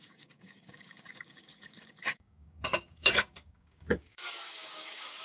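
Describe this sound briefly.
A few sharp metal clinks as steel bearings and a gear ring are handled in a tin.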